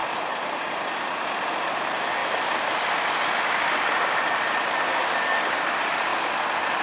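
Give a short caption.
Steady vehicle noise on a snowy road, an even hiss with no distinct knocks or revs, from the tractor, the lorry and passing traffic.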